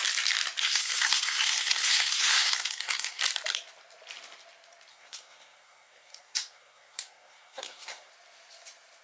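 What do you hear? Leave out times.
Plastic and foil packaging of a printer ink cartridge crinkling as it is torn open and handled.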